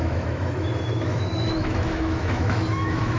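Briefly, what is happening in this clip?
Ghost train ride car running along its rails: a steady low rumble with clicks and clacks from the wheels and a hum that comes and goes.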